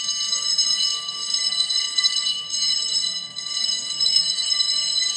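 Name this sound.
alarm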